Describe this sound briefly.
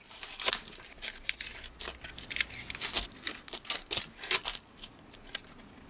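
Blue masking tape being peeled off a spray-painted metal typewriter part: a run of irregular short rips and crackles with brief pauses between pulls, and the crinkle of loose tape being handled.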